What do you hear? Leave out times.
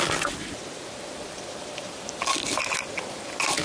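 Close handling noises.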